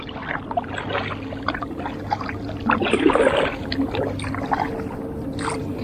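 Kayak paddle strokes on the water: irregular splashing and dripping with small clicks and knocks, the biggest splash about three seconds in. A faint steady hum runs underneath.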